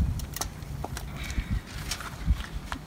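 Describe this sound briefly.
A few scattered light clicks and rattles of a collapsible wire sewer-hose support being handled and stowed, over a low rumble of wind on the microphone.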